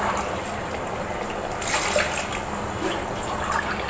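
Thin second-extract coconut milk pouring in a steady stream from a metal vessel into an uruli of hot, cooked-down pineapple and jaggery.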